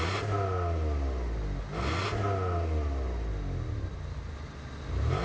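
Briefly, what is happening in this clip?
1990 Toyota Camry LE's 2.5-litre V6 engine being revved in neutral, first heard from inside the cabin with slower rises and falls in engine speed.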